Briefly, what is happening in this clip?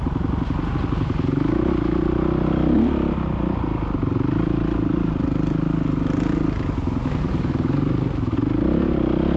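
Enduro dirt bike engine heard from on board while riding, its revs rising and falling with the throttle.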